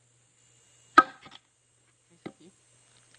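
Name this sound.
wood striking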